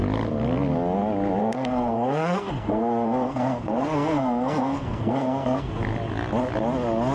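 KTM 150 XC two-stroke dirt bike engine under hard riding, revving up and down again and again as the throttle is worked, with sharp drops in pitch between the rises.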